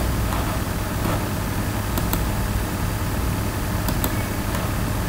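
Steady low hum and room hiss from a computer-recording setup, with about five small, sharp clicks scattered through.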